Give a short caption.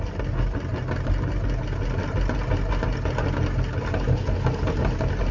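A few light clicks and taps of cookies being handled.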